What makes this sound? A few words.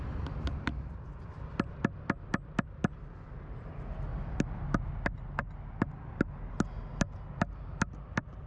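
power tool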